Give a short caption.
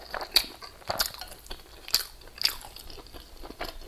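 Close-miked chewing and mouth sounds of a person eating braised pork belly with preserved mustard greens and rice, with many short clicks throughout.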